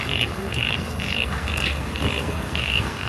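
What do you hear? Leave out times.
An animal calling in a steady rhythm.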